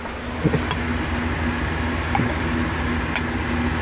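A metal utensil clinking against a glass measuring cup as flake is stirred into liquid soft plastic: short sharp clicks about once a second, over a steady low hum.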